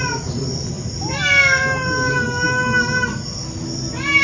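Kitten meowing three times: a short meow at the start, a long drawn-out meow of about two seconds from about a second in, and another short meow near the end.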